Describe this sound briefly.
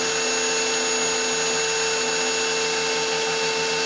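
A small electric power tool running with a steady whine while a small piece of petrified wood is pressed to its spinning wheel.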